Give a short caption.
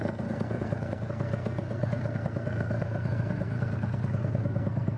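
Yamaha Aerox scooter's two-stroke single-cylinder engine running steadily through a Yasuni exhaust, its pitch holding constant throughout.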